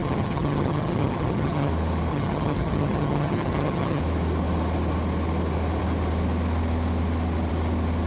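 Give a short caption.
Cessna 150's Continental O-200 four-cylinder piston engine and propeller running steadily, heard from inside the cabin as the plane taxis, with a strong low hum.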